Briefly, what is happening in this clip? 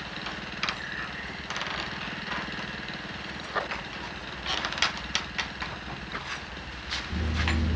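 Steady low hum of a small engine generator running.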